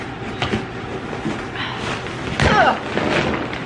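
A large cardboard shipping box being handled and opened by hand, soft scrapes and knocks of the cardboard, then one loud thump about two and a half seconds in.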